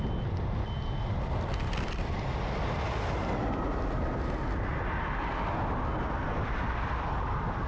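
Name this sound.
road traffic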